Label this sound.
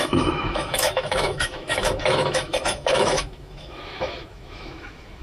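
stick scraping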